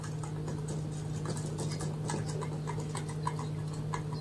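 Small, irregular clicks and light ticks of a wire being fastened onto the terminals of a Commax intercom handset unit by hand, over a steady low hum.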